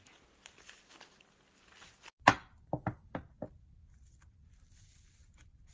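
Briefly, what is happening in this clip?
Hands playing with slime.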